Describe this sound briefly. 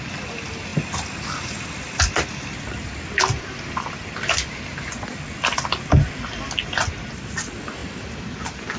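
Hands kneading dough in a plastic basin: scattered squishes, slaps and knocks at irregular intervals.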